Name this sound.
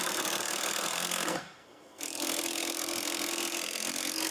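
power drill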